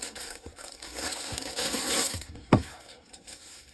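Clear plastic wrapping film crinkling and crackling as it is pulled off a large folder, ending with a single sharp knock about two-thirds of the way in.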